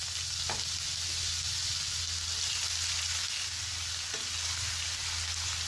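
Finely chopped onion sizzling steadily in hot cooking oil in a non-stick kadai as it is stirred with a silicone spatula.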